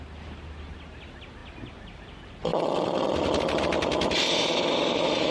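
Homemade tankless air compressor starting up suddenly about two and a half seconds in, its electric-motor-driven pump running loud with a rapid, even pulsing. For about a second near the end a sandblast gun hisses as it blows air and sand.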